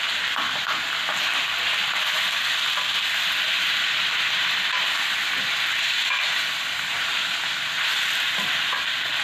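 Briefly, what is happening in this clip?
Boiled pork leg pieces with onion and garlic sizzling steadily in a frying pan as they are stirred with a spatula. The utensil makes a few sharp clicks and scrapes against the pan.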